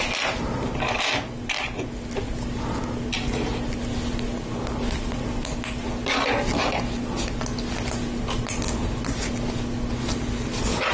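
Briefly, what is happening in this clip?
LEGO Technic plastic parts clicking and knocking together as pins and connectors are pushed into lift arms, with irregular small clicks and a few brief rattles. A steady low hum sits underneath.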